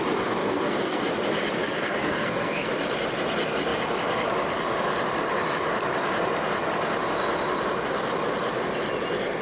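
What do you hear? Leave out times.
Large-scale garden railway train rolling along its track, wheels clicking on the rails.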